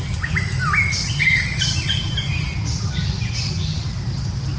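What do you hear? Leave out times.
Birds chirping and calling in several short bursts of quick, sweeping notes. Beneath them are a steady low rumble and a faint, steady high tone.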